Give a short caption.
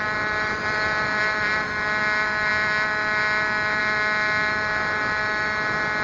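Electric motor and propeller of a Bixler RC foam plane whining steadily in flight, heard through the onboard camera, over a hiss of air noise.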